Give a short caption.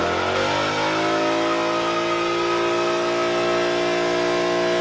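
Ford Mustang doing a burnout.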